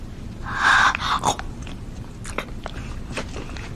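Paper food wrapping rustling as it is opened, about a second in, then a few short crunching bites of food.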